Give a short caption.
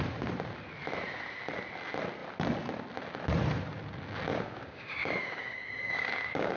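Fireworks display: aerial shells bursting in an irregular, continuous barrage of bangs over a steady hiss of crackle.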